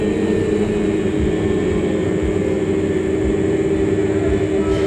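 A group of voices chanting the Quechua word "Ayni" as one long, steady drone, several pitches held together.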